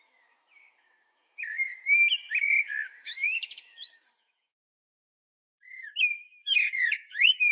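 A songbird singing two warbling phrases with sliding pitch, separated by a pause of about a second and a half; the second phrase starts about six seconds in.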